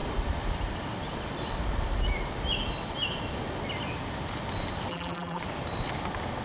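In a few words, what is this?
bird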